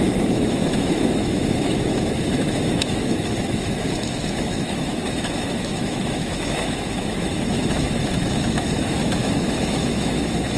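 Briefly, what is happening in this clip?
Steady rush of wind buffeting a helmet-mounted camera's microphone, mixed with the hiss of sliding over packed snow on a downhill run.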